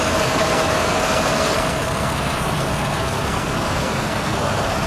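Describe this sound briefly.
Diesel engines of parked tractors idling together, a steady low rumble.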